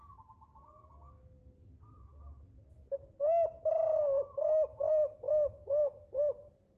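Spotted dove (tekukur) singing its 'kuk 5' coo about two and a half seconds in: one longer coo, then about five short, evenly spaced coos. Fainter, higher cooing is heard near the start and near the end.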